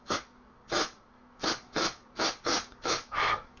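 Aerosol freeze spray squirted in about ten short hissing bursts onto a suspected shorted capacitor on a laptop logic board, frosting the board over.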